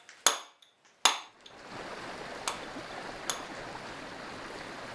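Mallet striking a hand chisel into stone twice, each blow a sharp ringing clink, then a stream or small waterfall rushing steadily from a little under two seconds in.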